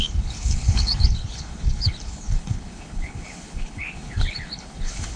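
Small birds chirping and calling with short rising and falling notes, over irregular low rumbles and thumps of wind and handling on the microphone.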